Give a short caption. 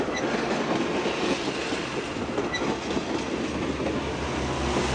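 Passenger cars of a steam excursion train (Southern Pacific Daylight) rolling past at close range, their steel wheels clacking over the rail joints in a steady rapid rattle.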